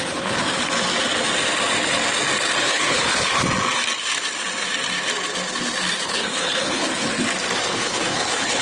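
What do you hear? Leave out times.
Battery-powered Plarail Hakone Tozan series 3000 toy train whirring as its small motor and gears drive it along plastic track, with a few faint clicks.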